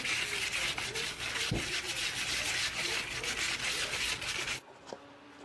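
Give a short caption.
Rubber-gloved hands scrubbing lemons with coarse salt in a plastic bowl: a gritty, scratchy rubbing.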